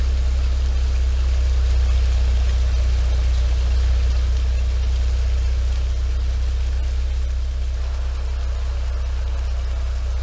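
Steady rush of a small waterfall flowing over a rock wall some way below, with a constant low rumble underneath.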